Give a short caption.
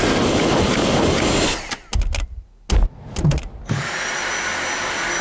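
Dyson V7 Motorhead cordless stick vacuum: clicks and knocks as the machine is handled.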